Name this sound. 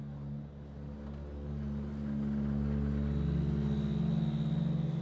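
car engine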